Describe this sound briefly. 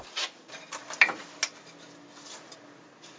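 Hickory scrap blocks knocking and clattering against each other as they are picked through and handled, in scattered single knocks.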